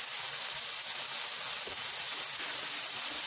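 Smash burger patties of high-fat ground beef sizzling steadily in their own grease on an electric flat top griddle.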